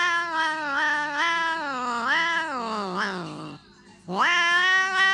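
Tabby cat yowling in two long drawn-out calls, its pitch wavering up and down. The first slides downward and breaks off about three and a half seconds in; the second starts with a rising sweep about half a second later.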